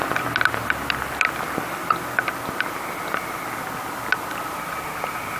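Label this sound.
vehicle engine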